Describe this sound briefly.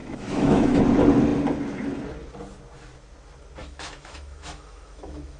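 A door opening.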